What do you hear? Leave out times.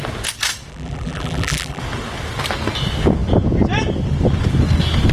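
Rifle volleys fired in salute by an honour guard, each sharp crack preceded by shouted drill commands.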